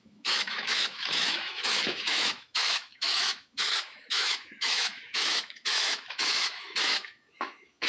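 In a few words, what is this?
spray can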